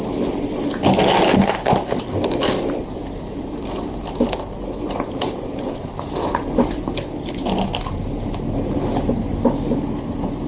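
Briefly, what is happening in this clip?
Shiba Inu eating dry kibble off a table, crunching and chewing the pieces in short, irregular clicks.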